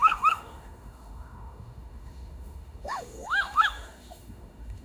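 Small Pekingese dog yapping: a quick run of high-pitched yaps right at the start, then another short run about three seconds in.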